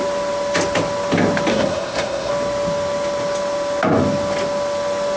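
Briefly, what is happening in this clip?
Electric arc welding on steel engine mounts on a car chassis.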